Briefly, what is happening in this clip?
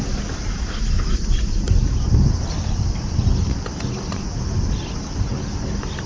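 A steady, high insect chorus trilling above a low, uneven rumble, with a few faint scattered ticks.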